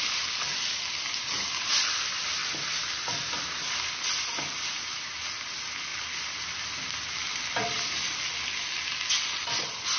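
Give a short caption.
Chicken pieces and sliced red onion sautéing in a stainless steel pot with a steady sizzle, stirred with a wooden spoon that scrapes and knocks against the pot now and then.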